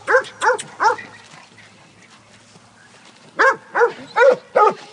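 Dog play-barking during rough wrestling: a quick run of short, high-pitched barks, a pause of about two seconds, then another quick run.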